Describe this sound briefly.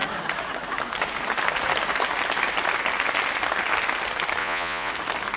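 Studio audience applauding.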